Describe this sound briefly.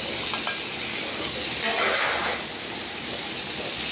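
Food sizzling steadily on a hot flat-top griddle.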